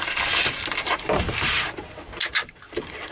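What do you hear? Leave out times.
Cardboard sheets rustling and scraping as they are pressed against a van's side window, with adhesive tape being pulled off the roll and pressed down. A run of irregular rustles and taps.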